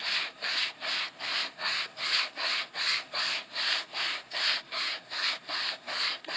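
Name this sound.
wire saw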